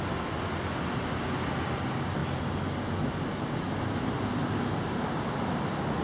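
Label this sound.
ambient noise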